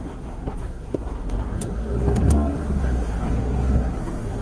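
Four-wheel-drive engine pulling slowly under load while climbing over rocks. About two seconds in its revs rise and it gets louder, with a few sharp clicks.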